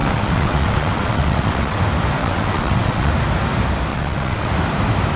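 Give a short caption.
Ocean surf washing steadily onto a sandy beach, an even rushing with no single wave standing out, under a low rumble of wind on the microphone.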